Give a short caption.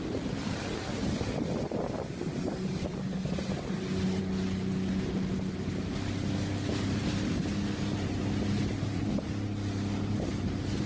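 Jet ski engine running at speed, a steady drone over the hiss of spray and wind on the microphone.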